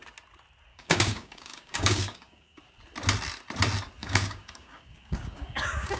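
KTM 300 two-stroke dirt bike being kicked over again and again, about one kick a second, each a thump as the engine spins briefly without catching. The dead engine won't fire even with a new spark plug, and the riders take it for fried.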